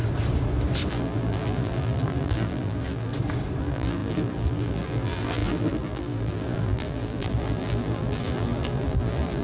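Restaurant kitchen work: a steady low hum with occasional sharp knocks and clatter of tools and dishes, one of them followed by a brief hiss.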